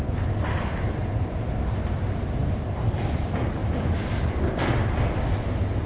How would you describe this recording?
Library study room noise, people walking, handling books, consuming knowledge. Recorded with Zoom H2n. 2CH, deadcat, handheld.